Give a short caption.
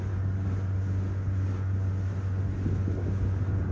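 Outboard motor on a Gheenoe running at a steady cruising speed, a constant low drone that holds the same pitch and level throughout.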